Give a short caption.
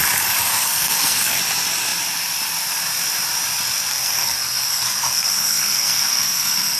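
Hornby Thomas model locomotive's small electric motor whirring as it runs around the track pulling two coaches, with the wheels rattling on the rails.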